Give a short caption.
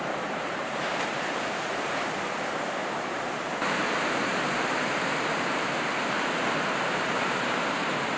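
Steady rushing wash of heavy ocean surf breaking on an offshore reef. The tone and level shift suddenly a few times.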